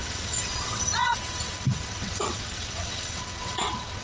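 Badminton rally: rackets striking the shuttlecock in short, sharp hits, three of them about a second apart, with a low thud from the players on court between them.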